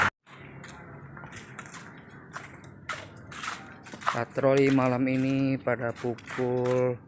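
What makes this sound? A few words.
male voice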